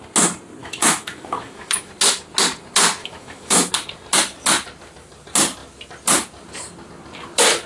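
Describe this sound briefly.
A hammer striking the rivets of a truck clutch plate's friction lining over a riveting anvil.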